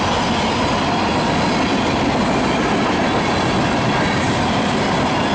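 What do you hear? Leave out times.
Freight cars of a passing mixed train (tank cars, a steel coil car and covered hoppers) rolling by at steady speed: a loud, unbroken noise of steel wheels and trucks running on the rails.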